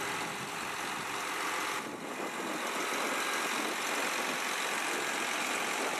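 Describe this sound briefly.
John Deere 8360RT track tractor's six-cylinder diesel engine idling steadily.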